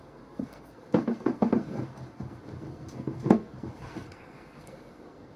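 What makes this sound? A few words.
whisk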